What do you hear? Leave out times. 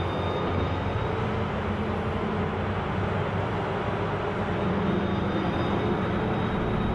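Heavy diesel engines of a Claas Jaguar forage harvester and the wheel loader towing it, running steadily under load while they pull the harvester out of deep mud. A faint high whine rises and falls over the engine noise.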